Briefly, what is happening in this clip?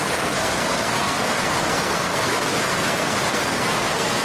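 A rocky stream rushing in a steady hiss.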